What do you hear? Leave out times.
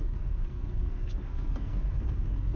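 Engine and tyre noise inside the cab of a four-wheel-drive vehicle driving a rough gravel and snow track, with the engine note shifting a few times. Scattered sharp clicks and rattles are heard a few times along the way.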